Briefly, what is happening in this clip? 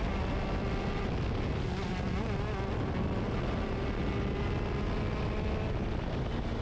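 ROK Shifter 125cc two-stroke kart engine at racing speed.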